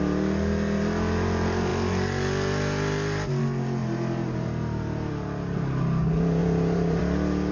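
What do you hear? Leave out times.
Race truck's engine heard from inside the cockpit, under hard throttle around a short oval.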